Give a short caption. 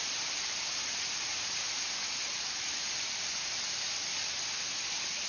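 Water falling down a stepped stone cascade wall into a swimming pool: a steady, unbroken hiss of many thin sheets of water splashing.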